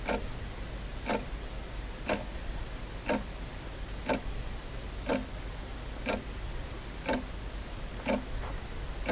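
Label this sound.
clock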